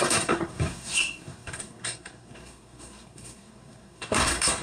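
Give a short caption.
A door being handled.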